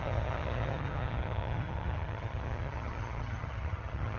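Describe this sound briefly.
Jet engine noise from a Boeing 777-300ER's GE90-115B turbofans.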